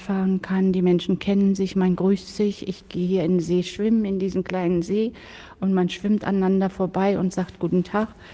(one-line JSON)
{"title": "lenzen - frau heißler in der katharinenkirche", "date": "2009-08-08 21:12:00", "description": "Produktion: Deutschlandradio Kultur/Norddeutscher Rundfunk 2009", "latitude": "53.09", "longitude": "11.48", "altitude": "21", "timezone": "Europe/Berlin"}